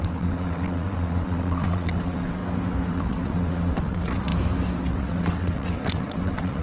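Steady low mechanical hum underneath a few sharp clicks and taps of a flat-head screwdriver prying the fuel line loose at a Yamaha HPDI outboard's low-pressure fuel pump, the loudest click about three and a half seconds in.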